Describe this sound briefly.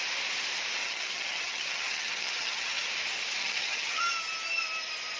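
Heavy rain pouring steadily: a dense, even hiss of rain on roofs and ground, with water streaming off the roof edges.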